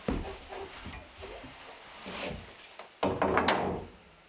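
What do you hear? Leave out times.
Wooden boards being handled on a workbench counter: irregular knocks, scrapes and rubs as long planks are shifted, measured and marked, with a few sharp knocks of wood set down.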